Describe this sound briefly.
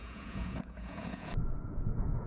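Turboprop cargo aircraft noise heard from inside the open cargo hold during an airdrop: a heavy engine drone and rushing air, in several abruptly cut segments.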